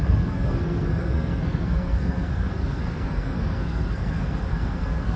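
Steady low rumble heard from the deck of a cruise ship under way, the ship's running noise mixed with air moving over the microphone.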